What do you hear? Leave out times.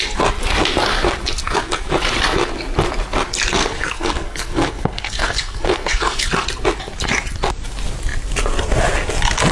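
Close-up crunching and chewing of ice coated in matcha green tea powder: a dense, rapid crackle of bites.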